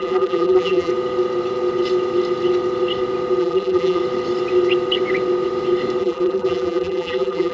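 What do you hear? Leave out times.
Short, scattered bird chirps in small clusters over a steady, even hum made of several fixed tones.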